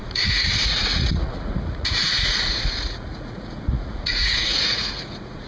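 Shovel blade digging into hard-packed, stony beach sand: three rasping scrapes about a second long each, with a few dull thumps.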